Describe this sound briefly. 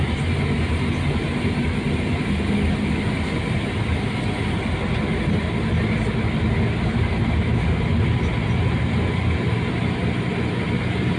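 Steady engine and road noise heard from inside a moving vehicle's cabin: a continuous low drone that holds even throughout.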